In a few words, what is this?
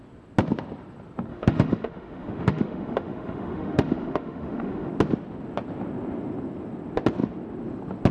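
fireworks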